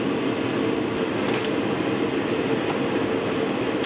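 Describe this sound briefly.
Electric drill running steadily as it bores into a small boat's gunwale, with a constant motor hum.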